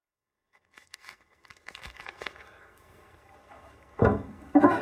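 Handling noises: scattered clicks and rustling, then two loud knocks about half a second apart near the end, the second with a brief ringing tone.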